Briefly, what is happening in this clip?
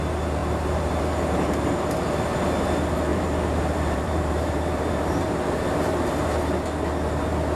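Chichibu Railway 5000-series electric train heard from the driver's cab as it pulls away.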